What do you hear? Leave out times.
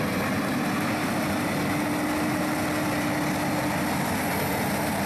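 Versatile 305 tractor's diesel engine running steadily under load while pulling a Case IH 8575 big square baler, the baler's machinery running with it, with a steady hum that swells and fades a little.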